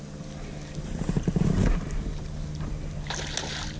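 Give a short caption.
Hooked stingray splashing and thrashing at the surface on a fishing line.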